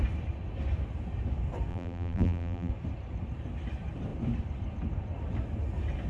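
Passenger train moving along the track, heard from on board: a steady low rumble with irregular sharp clicks of the wheels passing over rail joints.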